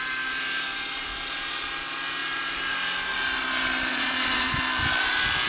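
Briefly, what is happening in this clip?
Radio-controlled model helicopter of about 600 size flying mild 3D manoeuvres.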